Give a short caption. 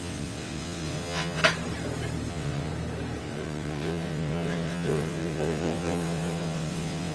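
A steady low machine hum runs throughout.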